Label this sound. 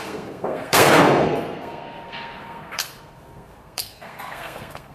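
rifle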